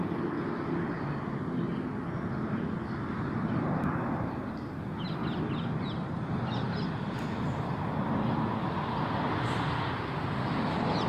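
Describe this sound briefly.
Steady distant rumble of a British Airways Boeing 787-9's Rolls-Royce Trent 1000 jet engines as the airliner climbs overhead, blended with road-traffic hum. Small birds chirp in short runs several times.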